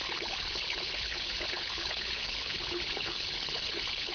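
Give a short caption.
A jet of water from a pipe splashing steadily and loudly into the surface of a pond.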